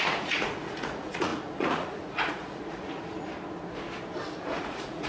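Scattered light clicks and knocks of objects being handled out of sight, several in the first couple of seconds and one more near the end, over quiet room tone.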